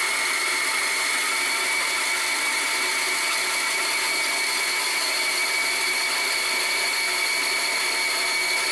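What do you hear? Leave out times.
Bandsaw running steadily while its blade slowly cuts through a wooden block held on a vacuum jig, with a steady whine. The vacuum pump holding the block to the jig runs at the same time.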